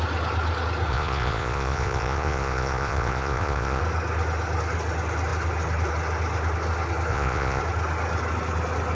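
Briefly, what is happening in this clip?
Torpedo 4506 tractor's diesel engine running steadily as the tractor drives along, heard from the driver's seat.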